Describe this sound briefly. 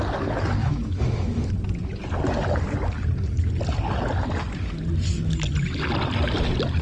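Water lapping and slopping against a small wooden country boat, with wind buffeting the microphone.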